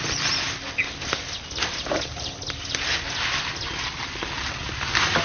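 Thin plastic bag crinkling and rustling as it is lifted, untied and opened, with a few high bird chirps near the start and a sharp knock near the end.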